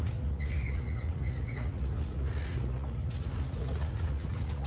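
Nanday and monk parakeets feeding at hanging seed feeders: scattered small clicks and taps from beaks and feet on the feeders, with a few faint short chirps, over a steady low hum.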